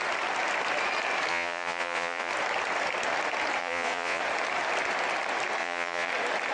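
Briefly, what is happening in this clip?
Football stadium crowd cheering a goal: loud yells from fans.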